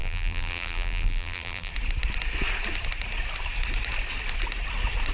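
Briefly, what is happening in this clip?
Small lake waves lapping and sloshing against the rock at the foot of a sandstone cliff, a steady wash that rises and falls a little.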